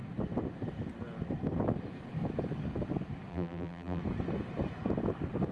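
Wind buffeting the microphone at the open window of a moving passenger train's rear coach, over the train's running noise.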